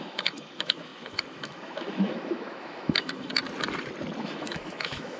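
Sea water washing against shore rocks, with scattered sharp clicks and taps as a landing net and its catch are handled.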